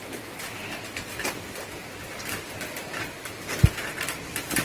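Light rain pattering and dripping on wet pavement, a faint steady hiss with scattered small ticks. A single sharp low thump comes a little under four seconds in.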